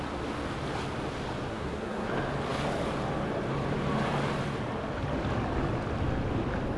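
Boat engine running steadily under a rush of churning water, with wind buffeting the microphone; the sound grows a little louder in the second half.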